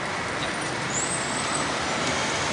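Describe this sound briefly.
Steady city street traffic noise, a mix of passing cars and general urban hum.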